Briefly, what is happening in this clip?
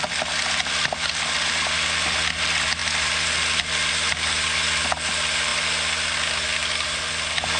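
RC excavator running with a steady whine while it tips soil and stones into a model screener's hopper.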